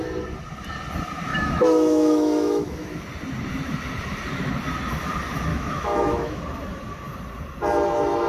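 Brightline passenger train's Siemens Charger locomotive sounding its horn in four blasts, the third short and the last held longest. This is the long-long-short-long grade-crossing signal. Between the blasts the train runs past with a steady rumble and wheel clatter.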